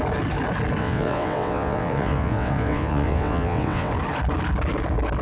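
Auto-rickshaw (tuk tuk) engine running loud and steady as the three-wheeler drives along the road.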